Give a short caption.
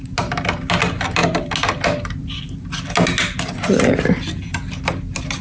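Plastic Lego bricks clicking and tapping as they are handled and pressed onto a model, a run of irregular small clicks.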